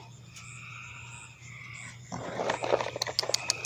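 Evening chorus of frogs and insects, a steady chirping drone with a regular high pulsing call. About two seconds in, a close rustling starts, and a quick run of sharp clicks near the end is the loudest sound.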